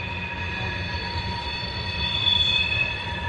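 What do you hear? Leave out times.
Freight train's covered hoppers and tank cars rolling past with a steady low rumble of steel wheels on rail. Over it runs a steady squeal from the wheels.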